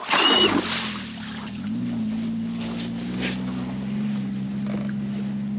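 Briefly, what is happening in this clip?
A few sharp knocks.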